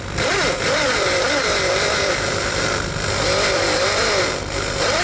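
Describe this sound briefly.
Electric drill boring out a snapped cylinder-head bolt in a Renault F4R engine; the motor's whine sags and wavers in pitch as the bit bites.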